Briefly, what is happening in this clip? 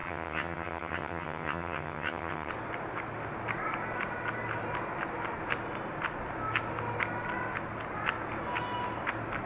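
Plastic stickerless 3x3 speed cube being turned by hand.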